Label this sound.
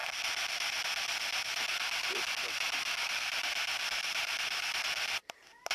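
radio static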